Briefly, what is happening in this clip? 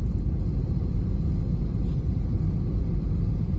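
Steady, loud low rumble with no pauses or changes.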